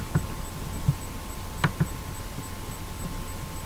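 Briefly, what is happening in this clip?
Steady electrical hum with a faint held tone, broken by a handful of short, sharp computer mouse clicks.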